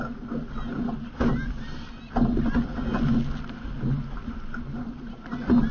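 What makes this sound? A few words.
canoe splashing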